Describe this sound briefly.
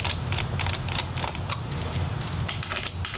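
Phillips screwdriver loosening and removing the small screws of a laptop's cooling fan and heatsink assembly: many small, irregular metal clicks and ticks, over a steady low hum.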